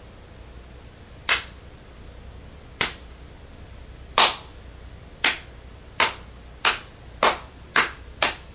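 Finger snapping: about ten sharp snaps starting about a second in, slow at first and speeding up steadily, like a building round of applause.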